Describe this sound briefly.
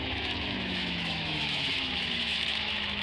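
Piston aero engines of a Spitfire PR XIX (Rolls-Royce Griffon V-12) and a P-51D Mustang (Packard Merlin V-12) flying past.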